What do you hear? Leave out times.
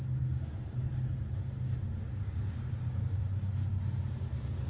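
A steady low droning hum, the loudest thing throughout, like a motor or machine running in the shop. Over it come faint scratchy rubbing sounds as a steel knife blade is sanded and wiped by hand.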